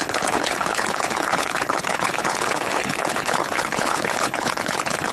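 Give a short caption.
A crowd applauding: many people clapping at once, a dense continuous patter of hand claps.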